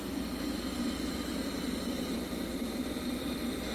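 Roborock Q Revo robot vacuum running on carpet: a steady hum of its suction fan and brushes.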